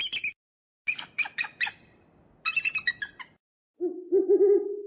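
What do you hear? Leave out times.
An eagle gives high, sharp calls in short series.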